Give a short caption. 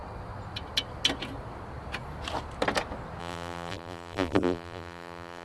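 A handful of sharp clicks and knocks at irregular intervals, from a screwdriver and hand tools being handled against the car's plastic grille and trim, over a steady low background hum.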